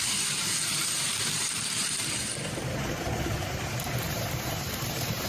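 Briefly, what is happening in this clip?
N gauge model trains running on the layout track: a steady low hum with a light hiss of wheels on rail.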